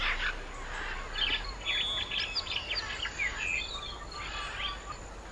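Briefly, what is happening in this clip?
Forest ambience of many bird chirps and short whistled calls, mixed with frog-like croaks, over a steady background hiss.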